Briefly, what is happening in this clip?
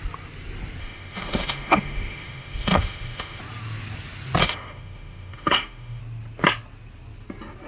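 Kitchen knife chopping fresh green beans on a wooden cutting board: a handful of separate crisp chops.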